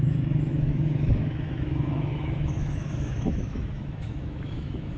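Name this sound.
motorcycle engine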